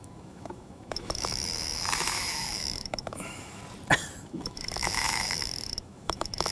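Spinning reel's drag buzzing in several stretches as a hooked lake trout pulls line off against it, with a few clicks and one sharp knock about halfway through.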